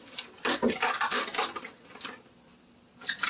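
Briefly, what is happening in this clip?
Makeup containers and tools being handled and set down, clicking and clattering in three short bursts of sharp knocks.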